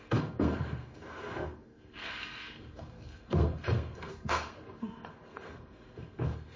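Hands forcing a plastic chicken-feeder port into a hole in a hollow blue plastic barrel, giving several separate dull knocks and thumps, the loudest about three and a half seconds in.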